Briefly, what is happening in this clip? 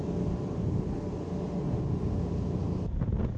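Boat under way at speed, its Suzuki 300 outboard running under loud wind and water noise.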